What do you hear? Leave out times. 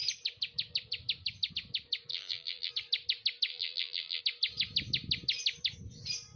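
Ciblek sawah prinia giving its fast clicking call: long runs of dry, rapid, insect-like ticks, broken by brief pauses, with a low rumble underneath at times.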